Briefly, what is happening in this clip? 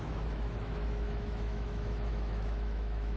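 Carrier 50T-series 7.5-ton rooftop unit running in two-stage cooling, both compressors and both condenser fans on, heard up close at the condenser coil: a steady hum and fan rush with a low rumble.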